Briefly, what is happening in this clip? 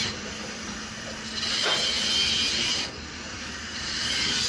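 Construction-site noise.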